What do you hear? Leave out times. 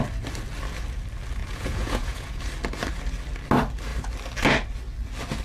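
Plastic air-cushion packing pillows crinkling as they are twisted and squeezed by hand, with three sharp pops as pillows burst.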